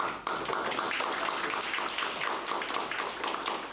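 Audience applauding: a dense, even run of many people's hand claps.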